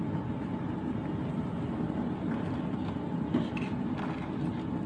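Steady rushing of a gas stove burner under a stainless-steel saucepan, with a few faint scrapes of a utensil stirring the soup in the pot.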